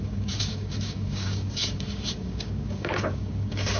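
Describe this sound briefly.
Paper handling at a desk: light rustles and scratches on a notebook's pages.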